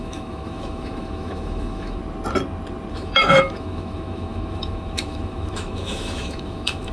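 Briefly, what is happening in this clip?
Someone eating a meal: quiet chewing, with metal chopsticks clinking against ceramic bowls four or so times, spread out. A faint steady hum underneath.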